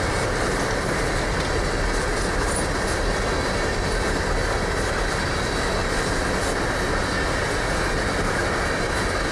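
Empty open-top coal cars of a freight train rolling past close by: a steady rumble and clatter of steel wheels on the rails.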